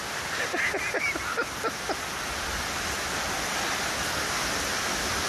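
Steady rushing of a river running below the trail, with a quick run of short vocal bursts about a second in.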